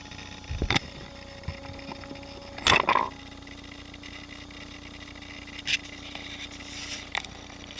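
Radio-controlled monster truck being jostled: a few plastic clicks and knocks, the loudest a sharp knock about two and a half seconds in as the onboard camera's view swings from the ground to the sky, over a faint steady electrical whine.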